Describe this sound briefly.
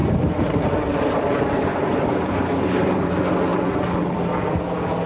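Wind buffeting the microphone over a low rumble.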